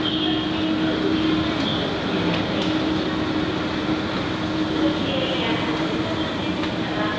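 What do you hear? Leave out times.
Escalator running with a steady mechanical rumble and a constant low hum, heard from the moving steps in an underground station.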